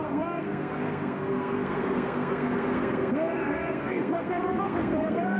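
Multi-engine modified pulling tractor running hard under load as it drags the weight sled, its engines' pitch repeatedly rising and falling.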